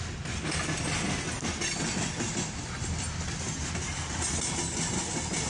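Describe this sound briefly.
Covered hopper cars of a passing Norfolk Southern freight train rolling by: a steady rumble of steel wheels on the rails, broken by irregular clicks and knocks.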